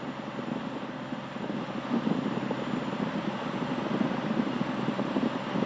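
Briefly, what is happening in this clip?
Cirrus SR20's six-cylinder piston engine and propeller droning steadily in the cabin during the climb.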